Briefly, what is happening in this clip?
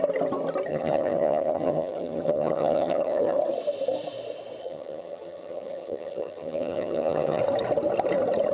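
Scuba diver breathing through a regulator underwater.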